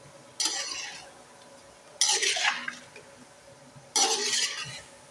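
Slotted metal spoon scraping and tossing chopped onions and meat pieces around a metal karahi, three strokes about two seconds apart.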